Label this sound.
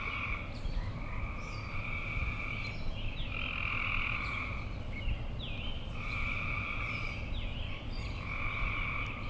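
animal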